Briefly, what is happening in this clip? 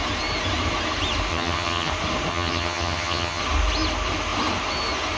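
Creality Ender 3D printer running a print: a steady hum from its cooling fans, with the stepper motors making short, shifting whining tones as the print head moves back and forth laying down wood-filled filament.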